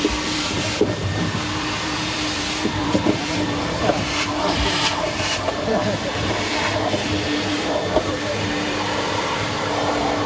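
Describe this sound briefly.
Busy pit-garage ambience: a steady machine hum runs through nearly the whole stretch, with bursts of hissing, scattered knocks and clatter, and background voices.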